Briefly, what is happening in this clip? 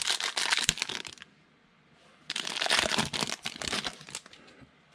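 A foil trading card pack being torn open and its wrapper crinkled in the hands.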